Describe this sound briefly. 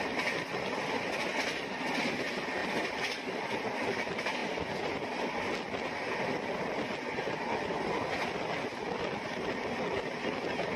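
Express passenger train running at speed: a steady, loud rush of wheel and track noise with the clatter of wheels over rail joints.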